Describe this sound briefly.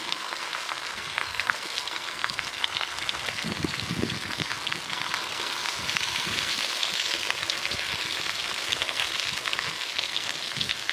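Whole country chickens deep-frying in hot oil in a large pan.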